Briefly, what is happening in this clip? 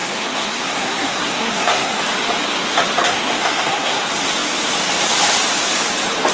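Steady hiss of pans sizzling on a gas range, with a few light clinks of a metal spatula against the frying pan as the sauce is stirred.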